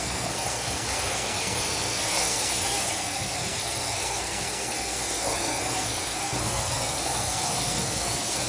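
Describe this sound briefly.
Rotovac Bonzer carpet-extraction tool running on truckmount vacuum as it is worked over carpet tile: a steady rushing of suction and spray hiss, with a faint thin whine in it.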